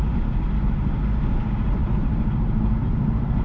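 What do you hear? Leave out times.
Car running along a road at a steady pace, with a constant engine hum and tyre and road noise.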